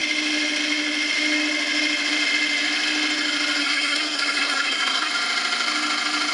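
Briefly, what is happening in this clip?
Wood lathe spinning an oak cup blank.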